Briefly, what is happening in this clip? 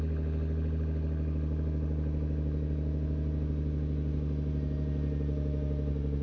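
A Nissan GT-R R35's twin-turbo V6 idling steadily through a GTC Titan 4-inch exhaust with non-resonated mid pipe and downpipes, a deep even drone heard from behind the car.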